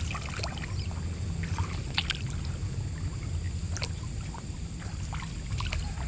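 Feet wading through shallow floodwater in grass, with scattered small splashes and sloshes, over a steady low rumble and a thin, constant high whine.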